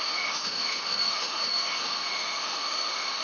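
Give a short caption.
A few light clicks and knocks.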